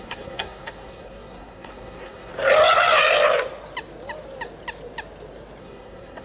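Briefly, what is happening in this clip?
Waterhole wildlife calling.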